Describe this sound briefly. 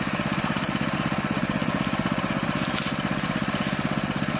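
A small engine running steadily at an even speed, with a few brief splashes of hands in wet mud.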